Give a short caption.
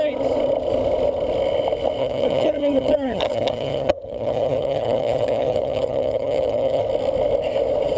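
Steady rumble of a cyclocross bike riding over a bumpy grass course, picked up by a handlebar-mounted camera with wind on its microphone, broken by a few short dropouts.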